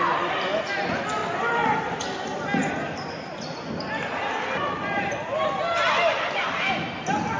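Live court sound of a basketball game in a large, mostly empty arena. A ball is being dribbled and bounced on the hardwood, with short knocks scattered through, and sneakers squeak on the floor now and then, most busily near the end.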